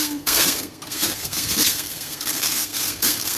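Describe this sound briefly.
Aluminium foil crinkling and crumpling in irregular bursts as hands fold it and press it tight around a whole fish.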